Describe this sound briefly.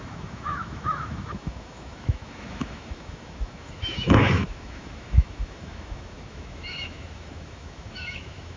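Mostly quiet.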